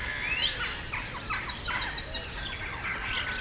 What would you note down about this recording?
Early morning. 100 yards from the copse, facing west. Lots of birds, and lambs / poultry a long way off at Graston farm. My back was to the tent and you can hear my boy shifting on his air bed every now and then. Recorded on a Tascam DR-40 with the built in mics set to wide.